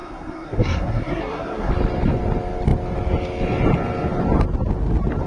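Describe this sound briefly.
Suzuki DT 9.9 two-stroke outboard on an inflatable boat running at speed, a steady engine drone.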